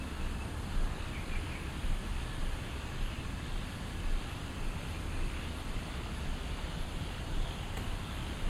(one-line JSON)
{"title": "桃米巷, 桃米里, Puli Township - Walking on the road", "date": "2015-09-03 21:11:00", "description": "Walking on the road, Frogs chirping, Insects called, Traffic Sound", "latitude": "23.94", "longitude": "120.93", "altitude": "466", "timezone": "Asia/Taipei"}